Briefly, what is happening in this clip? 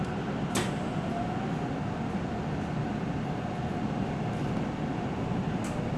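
JR 313 series electric train gathering speed: the motor whine rises in pitch over the steady running noise.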